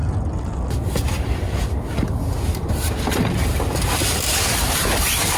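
Wind buffeting the microphone: a steady low rumble, with a broader hiss that swells about four seconds in.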